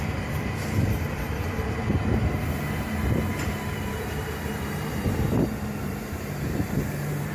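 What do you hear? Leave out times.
Koleje Mazowieckie electric multiple unit rolling along the platform: a steady low motor hum with a faint whine falling slightly in pitch, and wheels knocking over the rail joints several times.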